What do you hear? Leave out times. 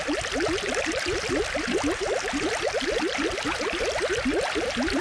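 Aquarium water bubbling and gurgling steadily over a constant hiss.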